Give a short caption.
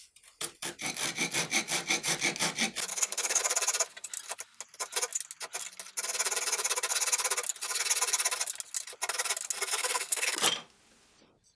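Small saw blade of a Leatherman Rebar multitool cutting a pine board by hand. It starts with scattered short, halting strokes while the thin blade struggles to start the cut.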